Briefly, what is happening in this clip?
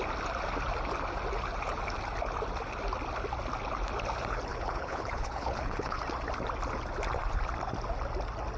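A crowd of fish thrashing and splashing at the surface of a pond in a feeding frenzy: a steady churning patter of many small splashes.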